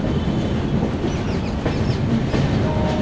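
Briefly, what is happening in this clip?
Passenger express coaches running at speed: a steady rumble of wheels on rail with repeated clickety-clack over the rail joints, heard close up from the side of the moving coach.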